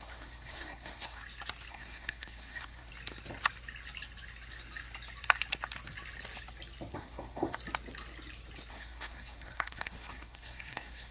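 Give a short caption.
Kittens moving about: scattered light taps, clicks and rustles, over a steady low hum.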